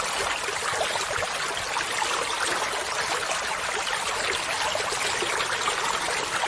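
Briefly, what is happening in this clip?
Shallow rocky stream flowing over stones: a steady trickling and splashing of water, mostly high and hissy with little low rumble.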